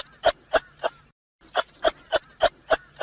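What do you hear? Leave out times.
Animal calls.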